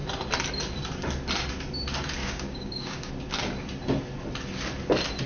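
Camera shutters clicking irregularly, several cameras overlapping at about two or three clicks a second.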